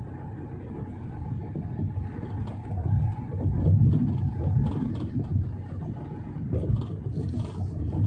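Low rumble of engine and road noise inside the cabin of a Wuling Almaz Turbo SUV while it drives along, swelling and easing from moment to moment.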